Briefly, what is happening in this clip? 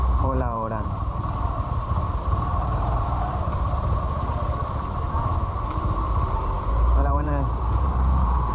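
Yamaha Libero 125's single-cylinder engine running steadily at low speed on a rough road.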